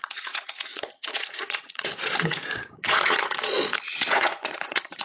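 Foil wrapper of a trading-card pack being torn open and crinkled by hands in nitrile gloves: a run of sharp crackles, loudest a little past halfway.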